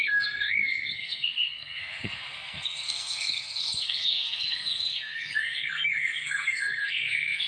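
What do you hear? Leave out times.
Many small birds chirping continuously and overlapping, a dense chatter of short high calls with no pause.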